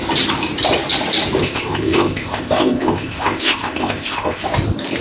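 Border collie puppy lapping water from a plastic bowl: faint, irregular wet laps and splashes.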